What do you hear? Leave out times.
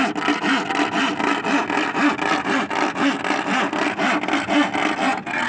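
An iron rod is scraped hard and fast against a curved rusty iron plate stood in wet sand, making a continuous grinding rasp with a ringing buzz. It is the noise used to drive sea worms (sasing) up out of the sand.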